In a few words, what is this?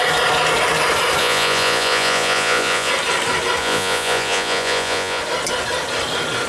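toy train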